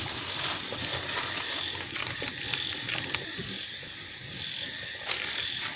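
Thin plastic packets crinkling and rustling as spices are shaken out of them into a small steel bowl, with a few sharper crackles near the middle. Behind it, a steady high chirring of crickets.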